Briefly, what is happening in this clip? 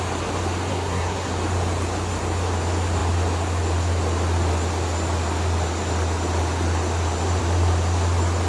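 Steady rush of a shallow rocky stream flowing over stones.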